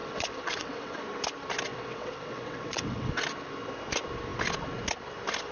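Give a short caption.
Spring-loaded desoldering pump being cocked and fired on the joints of a TV power-supply board to suck away solder: about a dozen sharp clicks at uneven intervals.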